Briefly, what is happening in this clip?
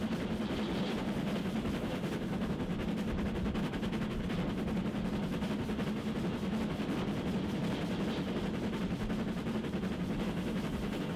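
GWR 4575-class 'Small Prairie' 2-6-2T tank engine No. 5521 (running as L.150) working hard as a banker: a fast, unbroken run of loud exhaust beats from its chimney, heard close up, with the clatter of the train running at speed.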